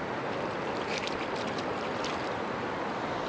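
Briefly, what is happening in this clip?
Steady rush of river water.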